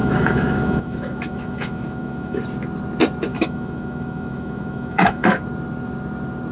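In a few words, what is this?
coffee grinder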